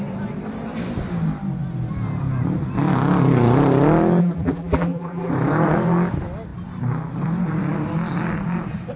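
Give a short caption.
Rally car engine, a Subaru Impreza, revving hard through gear changes as it drives along the stage.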